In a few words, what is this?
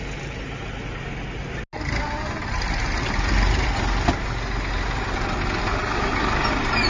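tractor engine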